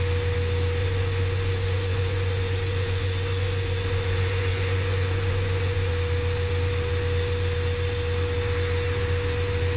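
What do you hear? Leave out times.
Media blasting cabinet in use: the compressed-air blast gun hissing steadily as it strips paint from a steel panel, over a steady tone.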